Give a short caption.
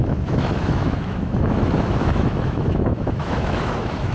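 Wind rumbling on the microphone of a downhill skier, over the hiss of skis scraping across packed snow.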